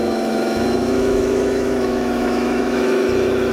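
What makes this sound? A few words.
RC engine sound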